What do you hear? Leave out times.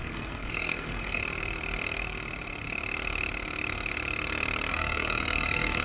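Sport ATV engine heard from on board under riding, revving up and down with the throttle, the sound dropping briefly several times as the throttle is let off, and the other quads' engines running close by.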